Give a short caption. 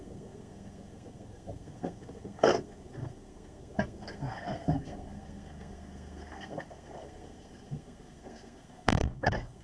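Daihatsu Ayla's doors and rear hatch being worked as passengers load luggage.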